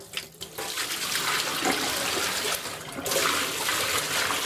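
Water poured from a container splashing steadily into a stainless steel kitchen sink and running into the drain: a test of a drain just cleared with a drain snake.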